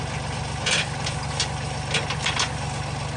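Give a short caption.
Kubota tractor's diesel engine idling steadily, with scattered clinks and knocks from a logging chain being wrapped around a log.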